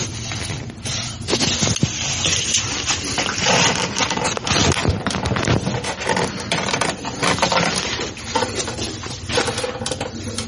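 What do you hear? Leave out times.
Young kittens' paws and claws pattering and scratching on cardboard and wood, with irregular scrapes and knocks from close handling.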